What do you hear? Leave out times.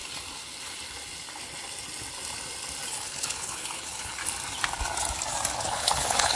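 Water poured from a kettle into a pot of simmering tomato stew.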